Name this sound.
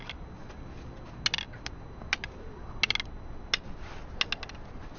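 fighting sticks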